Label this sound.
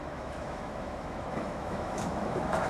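freight train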